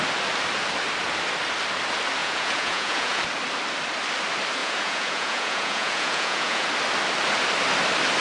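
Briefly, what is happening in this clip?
Sea surf churning and washing over rocks.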